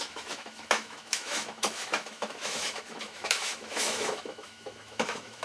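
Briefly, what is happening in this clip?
Unpacking a new angle grinder: a string of irregular clicks, knocks and clatters as a hard plastic carry case is opened and the grinder handled.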